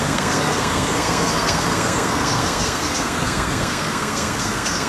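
Park ambience: small birds twittering in quick, high chirps over a steady low rush of wind in the trees.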